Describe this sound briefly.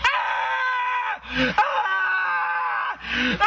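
A person screaming in long, high-pitched, anguished cries that run on almost without pause, broken by many short sharp sounds.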